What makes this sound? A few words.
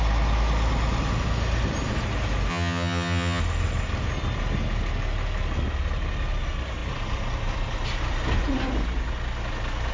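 truck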